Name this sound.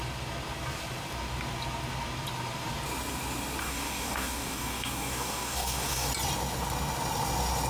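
gas stove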